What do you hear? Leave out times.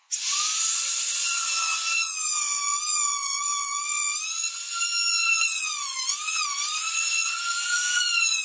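Light wooden taps and knocks as timber parts are handled.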